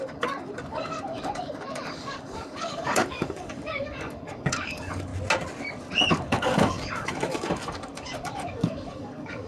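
Sheet-metal gas heater casing being handled and fitted together, giving three sharp metal knocks about three, five and a half and seven seconds in, among smaller rattles. Birds call in the background.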